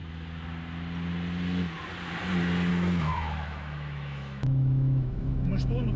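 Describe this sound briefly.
Tuned VW Bora 1.9 TDI four-cylinder diesel pulling hard at about 4,000 rpm, heard as a steady drone inside the cabin.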